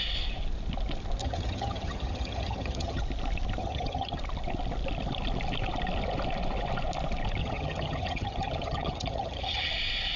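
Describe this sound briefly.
Scuba diver's regulator breathing underwater.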